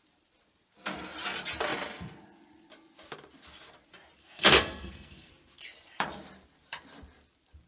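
Oven door and a large round metal baking pan being handled as the pan comes out of the oven, with a loud clank about four seconds in and a few lighter knocks after it.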